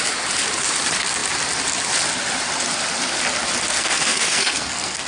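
Water of a small shallow stream flowing steadily over its bed, with a brief louder swell near the end.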